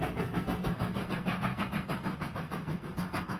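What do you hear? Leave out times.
Steam-hauled heritage train passing.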